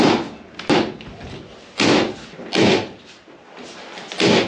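Nail gun firing 3/8-inch stainless steel staples, five sharp shots at uneven intervals.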